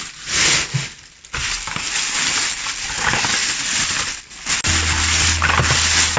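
Thin plastic carrier bags crinkling and rustling as hands pull them open and unwrap them, in uneven handfuls with short pauses.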